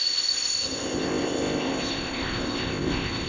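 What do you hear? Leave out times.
Flatcars carrying truck trailers in a BNSF intermodal freight train rolling past, with a steady rumble of wheels on rail.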